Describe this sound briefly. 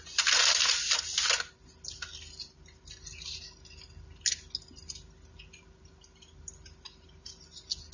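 Tortilla chips being crunched and chewed.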